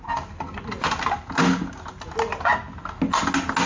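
Irregular clicks and metallic taps of a screwdriver working the fixing screws of a sandwich maker's metal heating plate, with a few sharper knocks, loudest about one and a half seconds in and twice near the end.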